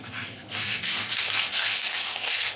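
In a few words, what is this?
cloth rubbing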